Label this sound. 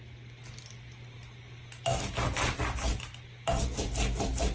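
paint roller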